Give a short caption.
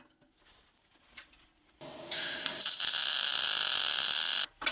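Steel square tubing and screw clamps clanking, rattling and scraping against a steel welding table as the frame is set up and clamped.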